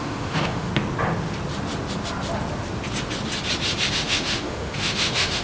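Hands rolling a ball of fondant between the palms into a cone: quick, rhythmic rubbing strokes of skin sliding over the paste, in bursts that start about a second in and grow louder in the second half.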